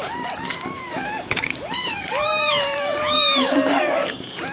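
One-day-old kittens mewing over and over, several short rising-and-falling cries overlapping, with one longer drawn-out cry in the middle. A single sharp click comes about one and a half seconds in.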